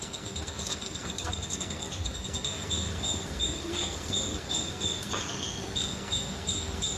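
Insect chirping in a fast, even, high-pitched pulse, with a few faint crackles as the charred skin of a fire-roasted brinjal is peeled off by hand.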